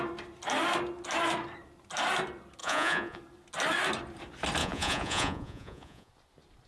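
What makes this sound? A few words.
motor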